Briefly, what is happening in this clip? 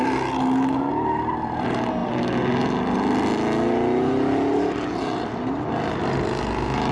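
Cars accelerating hard away from a car meet one after another, engines revving up in rising sweeps through several gear shifts.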